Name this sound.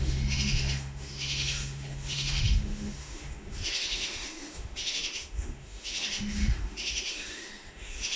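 parrot chick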